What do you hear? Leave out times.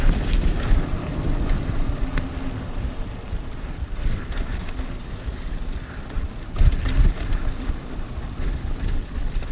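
Mountain bike rolling fast down a dirt trail: a steady rumble of tyres on dirt and wind buffeting the microphone, swelling and easing with speed, with short knocks and clatters as the bike goes over bumps.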